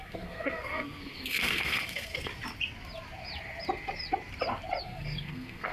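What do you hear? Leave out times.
Chickens clucking quietly while feeding.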